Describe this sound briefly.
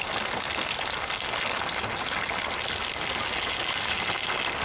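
Chicken and pineapple in sauce sizzling and bubbling in a metal camp pot.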